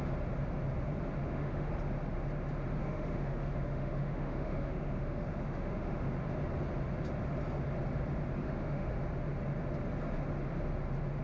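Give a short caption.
Steady cabin noise inside a Boeing 737-800 at high altitude, beginning its descent: the even rush of airflow and drone of its CFM56-7B turbofan engines, with a constant low hum underneath.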